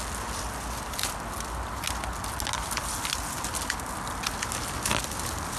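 Irregular light clicks and crackles of dry rose canes and twigs being moved through, with one much louder snap about four and a half seconds in.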